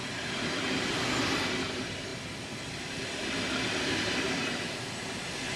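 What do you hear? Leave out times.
Train running through the station: wheels clattering over the rail joints.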